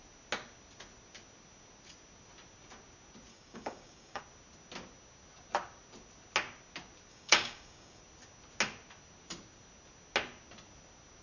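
Light, sharp clicks and taps at irregular intervals, about twenty in all, from a cat-teaser wand toy, its toy bird and stick knocking against a cot while being played with. The loudest tap comes about seven and a half seconds in.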